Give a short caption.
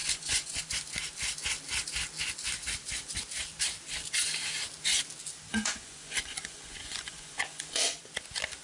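Pressed eyeshadow being scraped and dug out of a plastic palette with a pointed tool, in many short scratchy strokes, at times in quick runs, with the crumbled powder breaking off.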